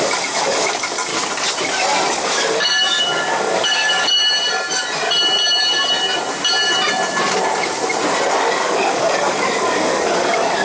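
1915 Baldwin 0-6-2T tank steam locomotive working slowly up a steep grade, heard from inside the cab as a steady, dense mechanical clatter. A high squeal made of several piercing tones comes and goes in four short stretches between about two and a half and seven and a half seconds in.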